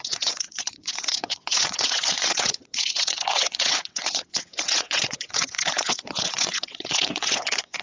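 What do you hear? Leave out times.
Foil baseball-card pack wrappers crinkling and tearing as packs are ripped open and handled, in repeated bursts of crackling.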